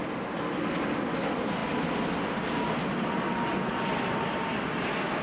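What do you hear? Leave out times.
Jet engine noise of an Airbus A380 at takeoff power as it climbs away, with a faint whine falling slowly in pitch.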